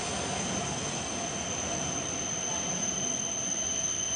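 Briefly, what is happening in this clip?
Coupled E5 and E6 series Shinkansen train running slowly along the platform.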